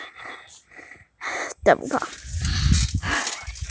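Short, quick breaths close to a phone microphone, then low rumbling wind and handling noise as the phone is swung about in fast movement.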